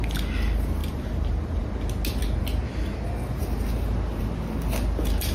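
Utility knife trimming excess rubber from a freshly glued Vibram sole along a boot's edge: a few faint, scattered cutting clicks and scrapes.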